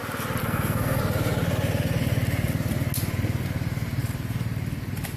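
A passing motor vehicle's engine: a low drone that swells about half a second in and fades away near the end, with one sharp click about halfway through.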